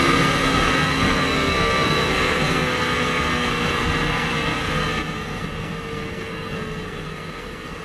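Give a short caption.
Suzuki Raider R150 motorcycle's single-cylinder engine running while riding in traffic, its pitch rising and falling with the throttle, over rushing road and wind noise.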